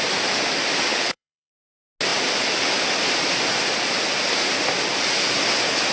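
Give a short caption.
Steady rushing of whitewater churning through a river hole.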